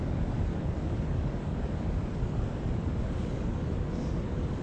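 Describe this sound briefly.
Steady rush of flowing creek water, with wind buffeting the microphone.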